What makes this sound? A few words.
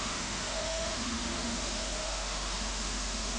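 texture hopper gun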